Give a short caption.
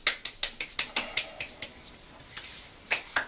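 Hands slapping and patting aftershave onto a freshly shaved face and neck.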